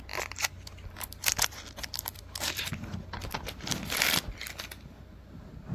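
Plastic wrapping on a cassette tape being crinkled and torn by hand, with small clicks and rustles in between and a longer crinkle about three and a half seconds in.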